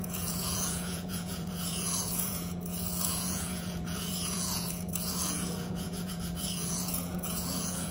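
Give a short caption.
Knife blade of 14C28N steel stroked across a coarse Venev resin-bonded sharpening stone.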